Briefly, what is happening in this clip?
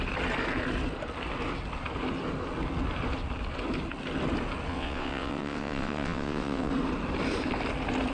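Hardtail mountain bike riding down a dirt trail: a steady rumble of the knobbly tyres rolling over the ground, broken by frequent knocks and rattles as the rigid frame jolts over bumps.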